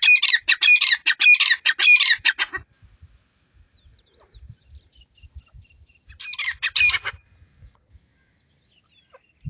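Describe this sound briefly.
Grey francolin calling.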